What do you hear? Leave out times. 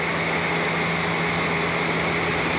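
Pressure washer running, a steady motor hum under the hiss of its water jet, as it rinses mud and grit off a car's paint. It starts and cuts off abruptly.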